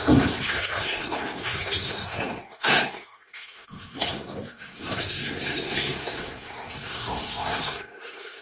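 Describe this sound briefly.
Running water in a kitchen, with dishes and utensils knocking now and then.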